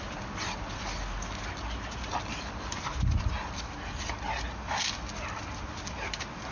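Two young Tibetan Mastiffs play-fighting: scuffling paws and claws on brick paving with a few brief dog snarls, and one dull low thump about three and a half seconds in.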